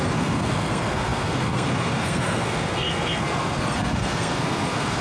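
Steady road traffic noise from motorbikes and cars, an even wash of engines and tyres, with two short faint high beeps about two and a half seconds in.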